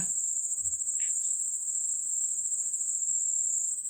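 A steady high-pitched trill runs on at a low level, with a few faint short clicks.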